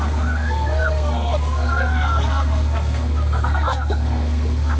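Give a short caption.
Several people shouting and exclaiming over one another, their voices rising and falling, over a loud, steady low rumble.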